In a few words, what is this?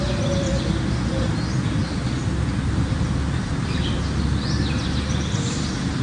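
bird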